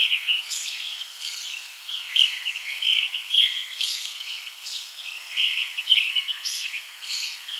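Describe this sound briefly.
Songbirds chirping: a steady run of short, high chirps in quick succession.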